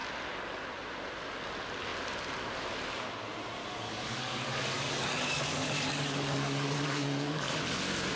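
Mitsubishi Lancer Evolution rally car approaching at speed on a gravel stage, tyres crunching over the loose surface. Its engine note grows louder and climbs from about halfway through, then breaks off suddenly just before the end.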